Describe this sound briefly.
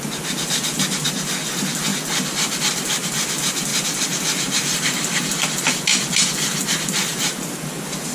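Gilding flakes being burnished by hand onto a card on a glass craft mat: fast, continuous rubbing and brushing strokes.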